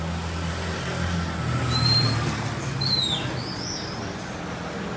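Steady low machine hum, with a few brief high-pitched chirps or squeaks about two to three seconds in, one of them falling in pitch.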